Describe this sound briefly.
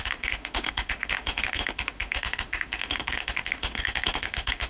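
Continuous touch-typing on a modded Drop ALT High Profile 65% mechanical keyboard fitted with Akko CS Silver switches and MT3 Susuwatari keycaps.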